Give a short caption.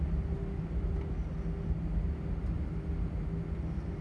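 Airbus A320 cabin noise while taxiing: the jet engines at idle give a steady hum with two steady tones over a low rumble from the wheels rolling on the pavement, heard inside the cabin.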